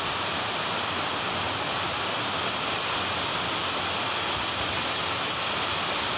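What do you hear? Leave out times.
Heavy rain falling steadily on a wet stone-tiled terrace: a dense, even hiss of drops splashing on the paving, unchanging throughout.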